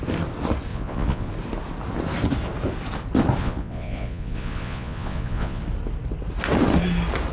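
Handling noise as a person shifts on a leather sofa and handles a cloth bag: scattered rustles, creaks and soft knocks, with two louder noises about three and six and a half seconds in.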